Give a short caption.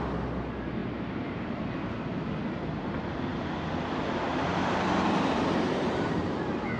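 Road traffic beside the pavement: three cars pass one after another, their tyre and engine noise swelling and fading.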